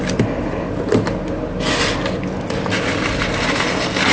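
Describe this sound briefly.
Small plastic slime beads clicking now and then as they drop into a plastic tub.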